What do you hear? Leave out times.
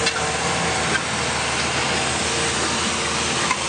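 Farm tractor engine running steadily as it pulls a disc harrow through a plowed field, under a steady hiss.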